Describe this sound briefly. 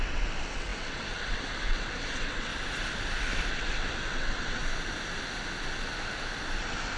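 Ocean surf breaking and washing up the beach, a steady hiss, with low wind rumble on the microphone.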